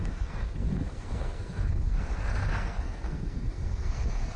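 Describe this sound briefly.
Wind rushing over a skier's body-worn camera microphone during a downhill run, with skis hissing and scraping over groomed snow in swells as the turns come.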